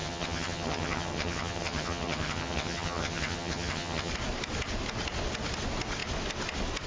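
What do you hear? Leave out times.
Water-powered sawmill machinery running beneath the mill floor: a really noisy, steady clatter of rapid wooden and metal knocks over a rushing, rain-like noise.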